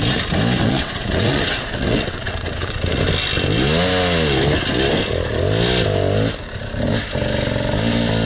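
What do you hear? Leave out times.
Two-stroke enduro dirt bike engines revving hard in repeated short bursts, the pitch rising and falling with each blip of the throttle as the bikes are muscled up rocky ledges, with a couple of brief quieter spells where the engine drops back.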